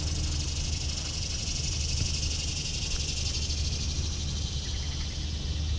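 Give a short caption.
Outdoor lake-shore ambience.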